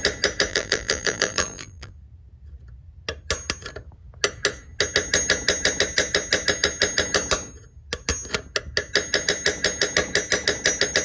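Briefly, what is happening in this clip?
Rapid, light metal-on-metal taps on a steel punch set against the stub of a broken alternator tensioner bolt, tapping it round to back it out of its thread.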